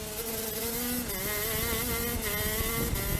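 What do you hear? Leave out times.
A CRG Pro Shifter kart's 125cc two-stroke shifter engine, heard onboard at racing speed.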